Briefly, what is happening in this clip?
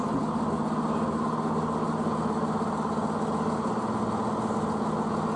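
Class 170 Turbostar diesel multiple unit running into the station, its underfloor diesel engines droning steadily.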